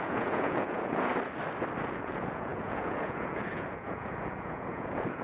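Steady wind rush on the microphone of a camera mounted on a moving bicycle, mixed with the noise of road traffic.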